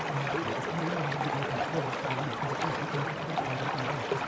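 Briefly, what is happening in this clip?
Steady rushing-water sound, like a flowing stream, running evenly without pause. A faint low murmur comes and goes beneath it.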